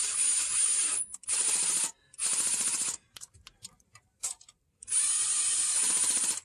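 Milwaukee Fuel cordless impact driver on its lowest setting, running in four short bursts with a high whine as it drives the 10 mm coil pack bolts back in.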